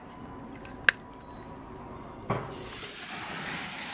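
A sharp click about a second in, then a thud as the marinated leg of lamb lands fat side down on a very hot gas-grill grate, followed by a steady sizzling hiss as the fat and marinade hit the heat and flare up.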